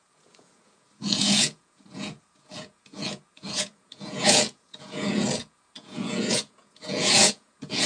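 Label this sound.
palette knife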